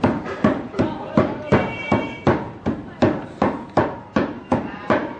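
Steady rhythmic pounding of peanut candy with mallets, about three heavy blows a second.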